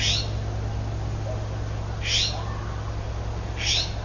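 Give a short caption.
A bird calling.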